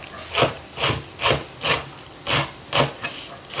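Steel cleaver chopping fresh culantro leaves on a wooden cutting board, in steady chops about two a second.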